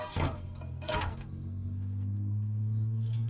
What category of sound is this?
Sound effects > Objects / House appliances